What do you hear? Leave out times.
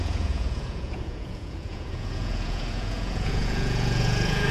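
Street traffic noise.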